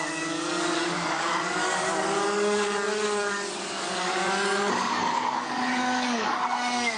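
Racing kart engines running hard on the circuit, their notes climbing as the karts accelerate and dipping as they lift for corners. A nearer kart's note falls away as it passes, about six seconds in.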